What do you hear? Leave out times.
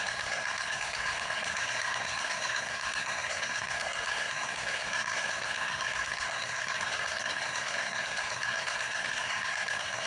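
Homemade steam turbine running: a CD rotor spun by the steam jet from a candle-heated drink-can boiler through a syringe nozzle. It makes a steady, fast mechanical buzz with a high, even whine.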